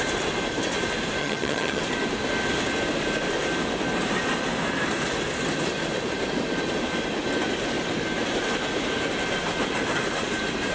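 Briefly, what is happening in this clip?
Empty coal train cars passing a grade crossing at speed, their wheels clattering steadily over the rail joints in a continuous rumble. A thin steady high tone rings throughout.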